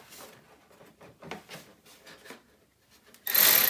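Light handling clicks and knocks, then near the end a cordless drill starts up and runs at speed, a loud hiss with a thin high whine.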